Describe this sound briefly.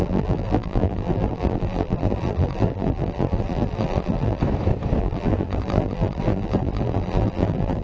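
Touring motorcycle cruising at motorway speed: steady wind rush over the microphone mixed with engine and tyre noise, even throughout.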